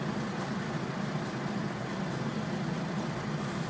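Steady low hum of an idling car engine and surrounding stopped traffic, heard from inside the car's cabin.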